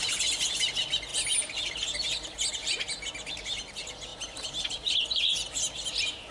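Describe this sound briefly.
A feeding flock of California quail chattering with rapid, soft chips and calls, and a few short, high squeaks from time to time.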